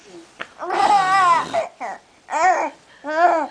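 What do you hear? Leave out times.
Infant laughing and cooing: a string of short, high-pitched wavering squeals broken by breathy gasps.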